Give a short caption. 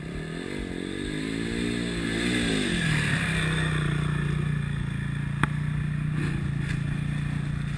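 Dirt bike engine running at low, steady revs on a muddy trail, with knocks and thumps of the bike jolting over rough ground in the first part.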